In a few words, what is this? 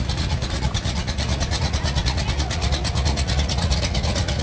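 car engine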